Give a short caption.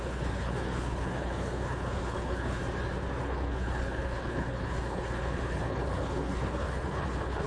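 Kobelco SK200 hydraulic excavator's diesel engine running steadily under load while it digs and loads soil.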